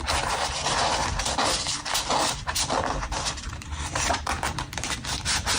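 Dollar bills and a cash envelope being handled: faint, quick, irregular rustling and crinkling of paper money.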